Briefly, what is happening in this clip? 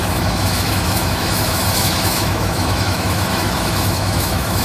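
1997 Eagle impact crusher plant running at work: a steady low engine drone, with the rattle and hiss of crushed rock pouring off the stacking conveyor onto the pile.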